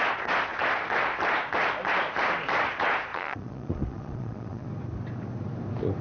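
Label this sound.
clapping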